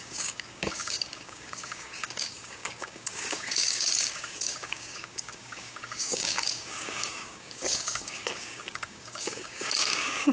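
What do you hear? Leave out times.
A seven-month-old baby gumming and sucking on a piece of watermelon, making irregular short mouth clicks.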